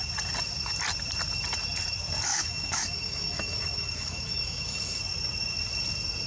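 Steady high-pitched insect drone, cricket- or cicada-like, holding one pitch throughout. Three short sharp sounds cut across it, the loudest two close together a little before the middle.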